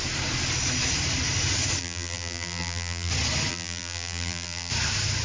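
An engine running with a low, fast-pulsing rumble that grows louder toward the middle and then eases off.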